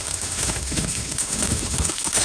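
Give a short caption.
Dry leaves, twigs and brush rustling and crackling with irregular sharp snaps as someone pushes through forest undergrowth.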